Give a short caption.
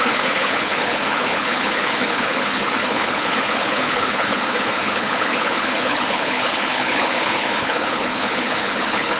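Steady, even hiss of room background noise.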